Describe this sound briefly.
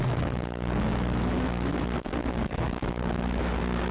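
FPV quadcopter's brushless motors and propellers buzzing loudly, picked up by the onboard microphone and sent over the analog video link. The pitch shifts now and then with the throttle, and the sound is broken by several brief crackling dropouts in the signal.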